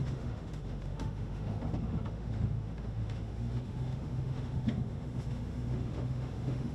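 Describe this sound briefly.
Off-road vehicle's engine running steadily as it drives over rough ground: a low hum under a constant rushing noise, with scattered knocks and rattles.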